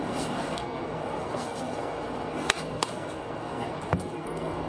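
A fan running with a steady whir and a low hum, with three sharp clicks partway through.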